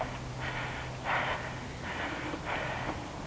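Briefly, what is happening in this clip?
A cyclist breathing hard after riding.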